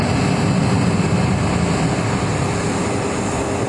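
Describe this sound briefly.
Jet engine noise on an airport ramp: a steady high turbine whine over an even hum.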